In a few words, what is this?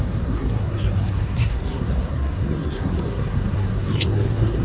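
sparrow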